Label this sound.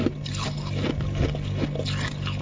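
ice eating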